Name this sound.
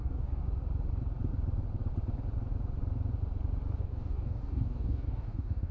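motorcycle engine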